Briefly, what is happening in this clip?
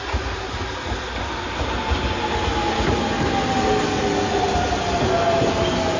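Tobu 100 series Spacia electric express train pulling into the station, growing louder as it nears, its wheels clacking over rail joints in an uneven beat over a low rumble.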